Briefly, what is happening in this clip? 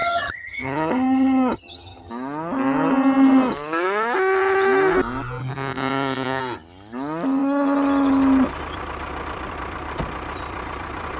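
Cattle mooing, about ten separate long moos in two bunches. Between the bunches a steady engine-like hum runs.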